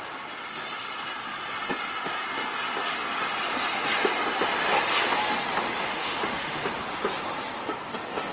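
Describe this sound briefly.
Steam-hauled passenger train passing close by at low speed as it arrives: LMS Black Five 4-6-0 steam locomotive No.45428 and its coaches.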